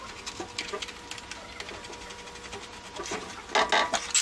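Light metal clicks and ticks of a hex key turning a new bolt into a dirt bike's front brake caliper, with a few louder sharp clacks near the end.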